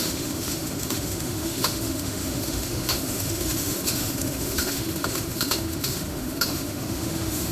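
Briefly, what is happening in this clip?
Smashed ginger, garlic and lemongrass sizzling in hot oil in a wok, frying until fragrant, while a metal spatula stirs them and scrapes and taps against the wok at irregular moments.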